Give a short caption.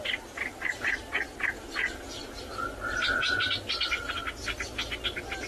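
Birds chirping.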